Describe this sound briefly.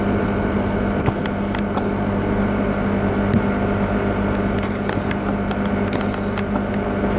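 Steady low electrical hum of running aquarium equipment.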